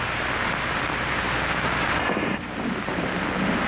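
Steady hiss of an old film soundtrack, with a couple of faint clicks. The hiss changes abruptly a little over two seconds in, at an edit.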